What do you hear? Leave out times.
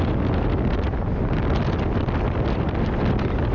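Steady, loud wind rush on a camera mounted on the outside of a moving car, with road and engine noise underneath.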